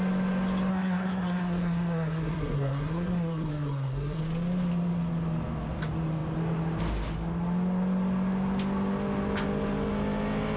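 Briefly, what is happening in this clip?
Racing Mini's engine at high revs.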